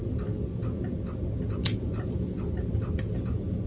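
Small fly-tying scissors snipping thin-skin wing-case material to an arrow point: a few faint, sharp snips, the clearest two about a second and a half apart, in an otherwise quiet room.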